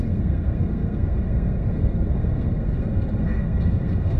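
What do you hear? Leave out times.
Steady low hum of a car idling with its air conditioning running, heard from inside the cabin.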